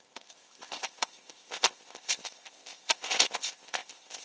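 Packing inserts being pulled from a cardboard box and the box flaps handled: scattered knocks and scrapes, with one sharp knock about two seconds in and a burst of rustling and crackling around three seconds.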